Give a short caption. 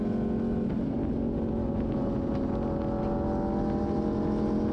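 Yamaha YZF-R1M's crossplane inline-four engine under load on track.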